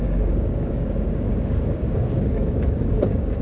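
Truck's diesel engine running with a steady low rumble, heard from inside the cab as the truck pulls out and moves off slowly.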